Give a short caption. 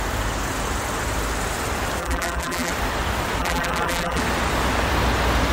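Distant freight train hauled by a Class 185 electric locomotive approaching: a steady low rumble and rolling noise that grows slowly louder.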